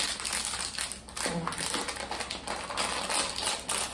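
Crinkly plastic wrapper of a packaged bun crackling as it is handled and pulled open, in quick irregular rustles.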